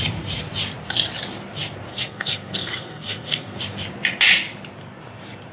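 Steel spoon stirring dry semolina and spices in a stainless steel bowl: a quick, uneven run of gritty scrapes, with one louder clink of spoon on bowl near the end, after which the scraping stops.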